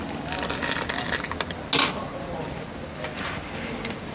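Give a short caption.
A long metal spoon stirring a steel pot of boiling liquid on a wood fire, knocking lightly against the pot a few times.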